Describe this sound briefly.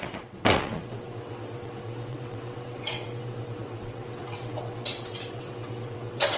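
Kitchen clatter.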